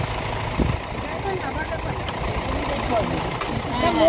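Safari vehicle's engine running, a steady low rumble, with a bump just under a second in. People talk indistinctly in the background.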